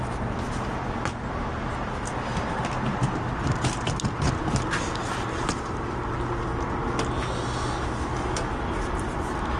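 Steady background noise with a low hum, broken by a few small clicks: one about a second in and a short cluster in the middle.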